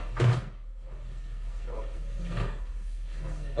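Voices talking in the background over a steady low hum, with a single loud thump about half a second in.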